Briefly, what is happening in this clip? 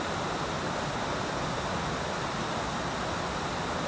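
Steady rush of a waterfall and mountain stream pouring over rocks, an even unbroken noise.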